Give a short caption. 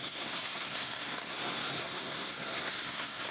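Baby bok choy sizzling as it sears in hot oil in a wok on high heat, with ginger and garlic: a steady hiss with scattered small crackles as steam comes off the leaves.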